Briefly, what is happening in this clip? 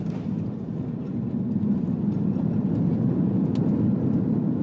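Cabin noise of an Airbus A330-300 decelerating on its landing rollout: a loud, steady, deep rushing roar of the engines and the wheels on the runway.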